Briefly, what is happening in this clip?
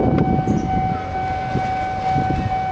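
Level-crossing warning alarm sounding as one continuous high tone. Under it, the engines of motorcycles, cars and a truck swell as they pass close by several times.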